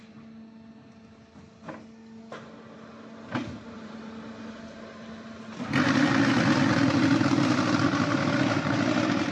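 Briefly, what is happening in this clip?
QT4-18 automatic hydraulic concrete hollow block machine running a moulding cycle. A steady hum from the hydraulic power unit is broken by clicks and clanks, and by two loud bursts of mould vibration compacting the concrete.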